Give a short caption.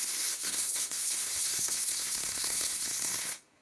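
MIG welding arc crackling and sizzling as a steel tube is welded to a perforated steel disc. It comes in three runs.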